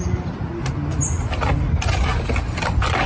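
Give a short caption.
Trowel scraping and knocking in a wheelbarrow as mortar is scooped out and spread, heard as a run of irregular clicks and short scrapes over a steady low rumble.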